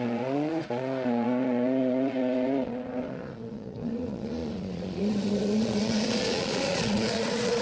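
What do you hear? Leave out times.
Rally car engines at full throttle on gravel stages.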